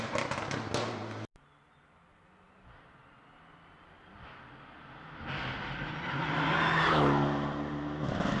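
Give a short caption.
Rally car engine at full throttle, revving hard through gear changes as the car pulls away and fades. After an abrupt cut.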